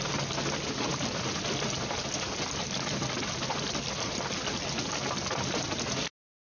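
Light rain falling through pine trees onto a needle-covered forest floor: a steady hiss dotted with many separate drops. It cuts off suddenly near the end.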